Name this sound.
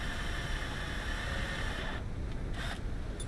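drill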